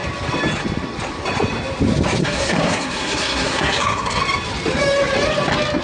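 Passenger train of the Strasburg Rail Road rolling slowly, with irregular clanks and knocks from its cars and running gear and a couple of short squeals.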